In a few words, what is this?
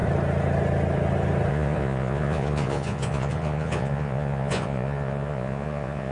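wood chipper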